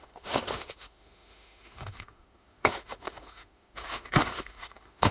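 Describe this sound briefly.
Flat stones being handled and set down on a rock slab and gravel: irregular gritty scrapes and knocks of stone on stone.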